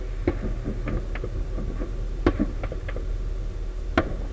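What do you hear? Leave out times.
Automatic gunfire in a firefight.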